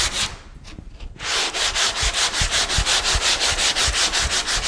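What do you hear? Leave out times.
Body filler on a car panel being sanded by hand with a sanding block: quick, steady back-and-forth strokes of sandpaper.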